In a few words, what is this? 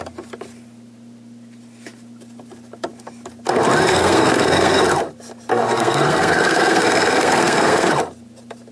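sewing machine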